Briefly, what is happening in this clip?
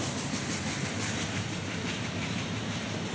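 Double-stack intermodal freight cars rolling past in a steady, loud rumble, with steel wheels clacking over the rails.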